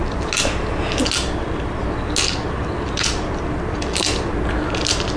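Small pebbles clicking against each other in a hand: about six short, sharp clicks at uneven intervals roughly a second apart, over a steady low room hiss.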